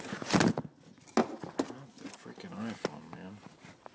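Hard plastic GM PCM wiring connector being handled: a loud rubbing, knocking noise about half a second in, then three sharp plastic clicks spread over the next two seconds.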